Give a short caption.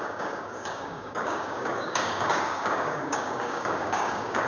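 Table tennis rally: the ball clicking back and forth off rackets and table in quick succession.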